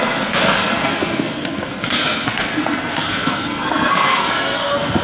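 Ice hockey play: several sharp clacks of sticks and puck striking the ice and boards, over a steady murmur of voices in the rink.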